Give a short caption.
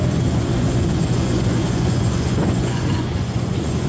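A moving vehicle's engine and tyre noise, a steady low hum with an even road rush that holds without break.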